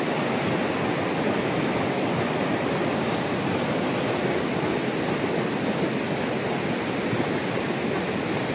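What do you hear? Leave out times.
Steady, loud rush of fast-flowing river water tumbling through shallow rapids over rocks.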